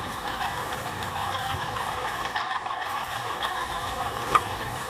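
Small wheeled robot's motor running faintly with a light rattle as it rolls, and one sharper click about four and a half seconds in.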